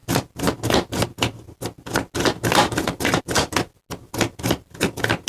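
A deck of tarot cards being shuffled by hand: a quick, uneven run of card clicks and slaps as the cards are pushed through the hands.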